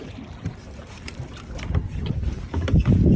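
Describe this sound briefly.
Wind buffeting the microphone on a small boat on open water.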